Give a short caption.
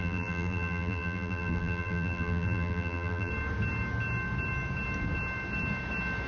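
Metrolink diesel passenger locomotive running with a steady low rumble.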